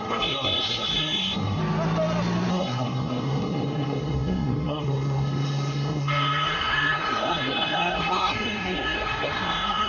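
Vehicle horns honking from a passing convoy of pickup trucks: a short high blast about half a second in, then a long steady horn blast held from about six seconds in, over the trucks' engines and shouting voices.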